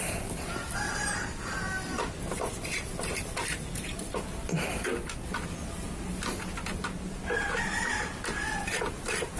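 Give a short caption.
Scattered clicks and knocks of hands handling a CPU water-cooler's plastic pump head, mounting and cables inside a desktop PC case.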